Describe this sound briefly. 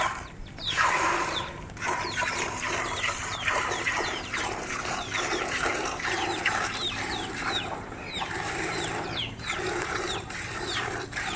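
Milk squirting from a cow's teats into a steel bucket during hand milking: a steady run of short spurts, broken by brief pauses a few times.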